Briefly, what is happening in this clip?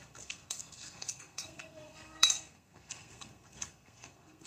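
A person eating fried instant noodles and rice close to the microphone: irregular wet chewing and mouth clicks, with a utensil clinking against the plate.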